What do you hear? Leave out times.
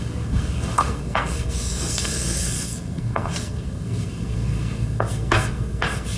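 Chalk writing on a chalkboard, faint.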